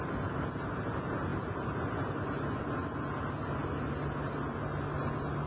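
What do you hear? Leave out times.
Diesel railcar running along the line, heard from inside the cab: a steady engine drone over wheel and rail noise.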